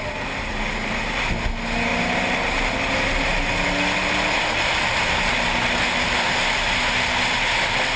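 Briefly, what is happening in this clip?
Ford Mustang's engine running hard at track speed, its revs rising and falling through the gears over steady wind and road noise.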